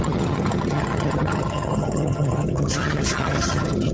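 Loud, bass-heavy hip-hop beat playing through a concert PA, muddy and overloaded on a phone microphone, with a few sharp hits about three seconds in.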